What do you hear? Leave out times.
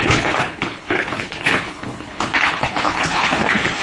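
Trainers and their cardboard shoe box being handled: a busy run of rustles, taps and thunks.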